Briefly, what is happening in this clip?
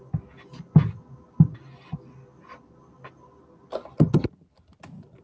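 A handful of scattered clicks and light knocks coming through a video-call microphone.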